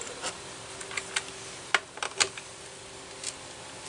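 Scattered light clicks and taps as a stuck Homelite 330 chainsaw carburetor is wiggled and worked by hand to free it from its rubber boot, over a faint steady hum.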